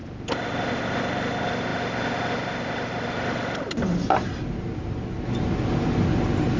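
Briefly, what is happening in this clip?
Drill press motor running steadily while a number 21 bit drills blind holes in an aluminum plate.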